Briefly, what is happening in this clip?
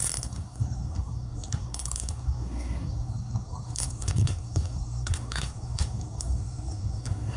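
Small socket ratchet clicking in short, irregular runs as it cranks the screw of a sight pusher tool, pressing a rear sight across a pistol slide's dovetail. The sight is a tight fit.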